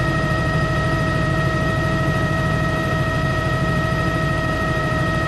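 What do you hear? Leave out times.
Steady electrical hum with several constant high-pitched whine tones over a hiss, unchanging throughout.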